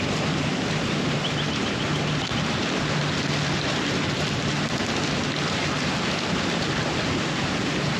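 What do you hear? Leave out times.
Australian magpies foraging in dry straw mulch.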